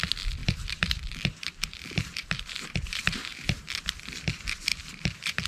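Camping gear being handled: crinkling and rustling with many small, irregular clicks and taps.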